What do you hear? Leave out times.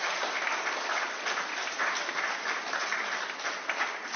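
Audience applauding.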